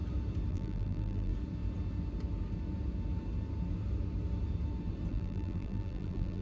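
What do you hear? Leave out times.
Boeing 757-300 cabin noise while taxiing: a steady low rumble with the engines' even whine at idle, no rise in power.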